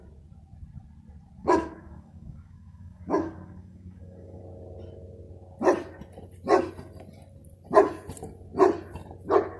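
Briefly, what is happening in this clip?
A dog barking: nine short, sharp barks at uneven intervals, some close together in pairs.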